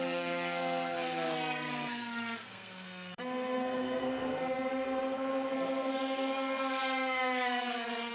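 Sprint scooter engines run at full throttle, a steady high-pitched whine held at nearly constant pitch. It drops away briefly about two and a half seconds in, comes back abruptly, and falls in pitch near the end as the throttle closes.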